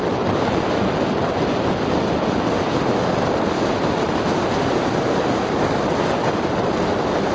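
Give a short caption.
Steady, loud wind rush over the microphone of a camera carried on a fast ski run, caused by the skier's own speed downhill.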